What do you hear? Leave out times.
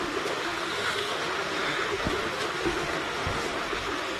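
Steady rushing of running water from a stream, with a few faint clicks of utensils against steel bowls.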